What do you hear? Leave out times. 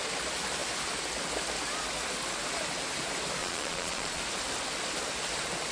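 Sai Yok Noi waterfall: water pouring and splashing in a steady rushing noise.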